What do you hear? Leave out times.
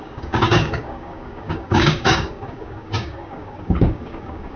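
Hand tools and small parts handled while a 3D-printed plastic rotor is secured on an electric ducted fan's motor shaft.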